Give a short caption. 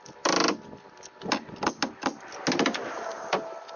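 Framing work on a wooden house frame: scattered knocks and clatter of lumber and ladders, with two sharp bangs.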